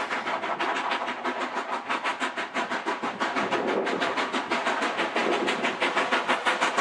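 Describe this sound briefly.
Steam locomotives working trains, their exhaust making a rapid, even beat.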